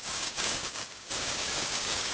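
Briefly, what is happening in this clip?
Electric belt file sanding the carved fresh pine, a rough hiss that swells and dips as the tool is pressed on and lifted off the wood.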